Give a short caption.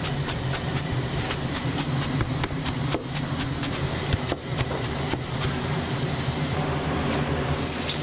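A kitchen knife chopping on a cutting board.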